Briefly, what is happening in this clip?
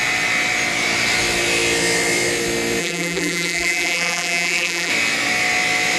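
Shark Rocket Apex stick vacuum with a self-cleaning brush-roll head running steadily on carpet, a high motor whine held at an even pitch.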